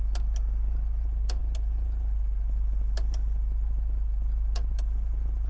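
MGB's 1.8-litre four-cylinder engine idling steadily, with sharp clicks, mostly in pairs, every second and a half or so as the indicator switch is cycled back and forth. The switch has just been sprayed with contact cleaner to cure a faulty, unreliable contact.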